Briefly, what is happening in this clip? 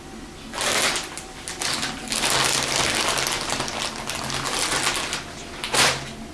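Rustling handling noises in three bursts.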